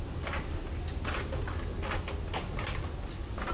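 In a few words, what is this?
footsteps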